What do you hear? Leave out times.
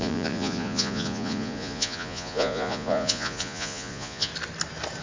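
Close-miked chewing of crunchy green papaya salad with noodles: a steady run of short crunches and mouth clicks.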